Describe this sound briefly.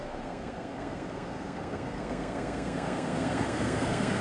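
Loaded dump truck driving past.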